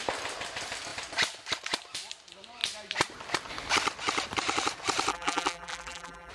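Airsoft rifles firing: scattered sharp single shots, then a fast full-auto burst of evenly spaced clacks from about three and a half to five seconds in.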